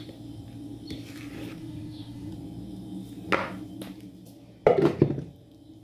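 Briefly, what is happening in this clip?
A spatula tapping and scraping against a round aluminium cake pan as batter is spread in it.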